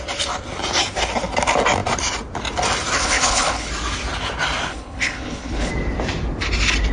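Rustling and scraping of a pulp cardboard egg carton being handled and opened on a stone countertop, with one sharp click about one and a half seconds in.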